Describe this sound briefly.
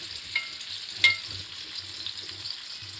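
Chopped onions sizzling in hot oil in a metal karahi as they are fried to light brown, stirred with a wooden spatula that scrapes and knocks against the pan.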